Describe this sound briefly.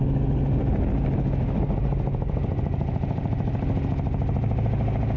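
Helicopter engine and rotor running steadily in flight, heard from inside the cabin with the door open: a loud, constant low drone with a fast rhythmic beating.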